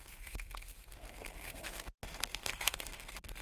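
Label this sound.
gum wrapper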